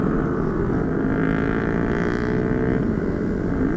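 Motorcycle engine running at road speed under rushing wind noise on the microphone; the engine pitch climbs gently for about two seconds, then drops about three seconds in.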